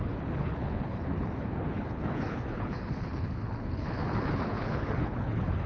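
Wind buffeting a GoPro's microphone while mountain bike tyres roll fast over a dirt and leaf-strewn trail, a steady rumbling rush with bike rattle and no engine.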